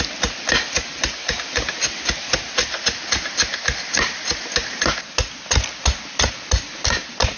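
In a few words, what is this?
chopping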